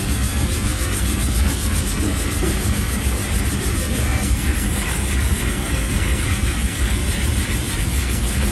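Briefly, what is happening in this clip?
Sandpaper on a purple 3M dust-extracting sanding block rasping back and forth over cured body filler, while the shop dust extractor drawing through the block's hose runs with a steady hiss and hum.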